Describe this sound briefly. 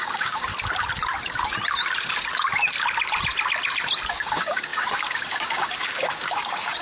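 A small stream trickling steadily.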